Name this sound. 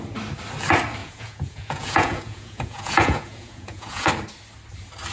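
knife chopping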